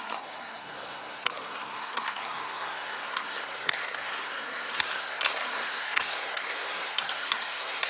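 Model electric train running along sectional track: a steady hiss of the motor and wheels, with irregular sharp clicks from the wheels on the track.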